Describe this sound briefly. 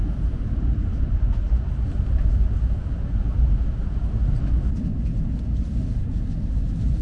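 Steady low rumble of a KTX-EUM train running along the line, heard inside the passenger cabin, with a few faint ticks.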